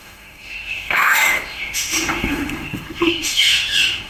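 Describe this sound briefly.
A spoon scraping and knocking against a non-stick frying pan as thick chutney is ladled out.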